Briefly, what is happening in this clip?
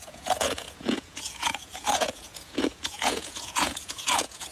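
A person chewing mouthfuls of icicle ice: a dense run of irregular, crisp crunches as the ice is bitten and ground between the teeth.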